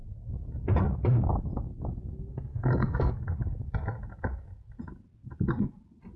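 A series of irregular knocks, clicks and rattles, like hard objects being handled close to the microphone, the strongest about half a second in and again a little later.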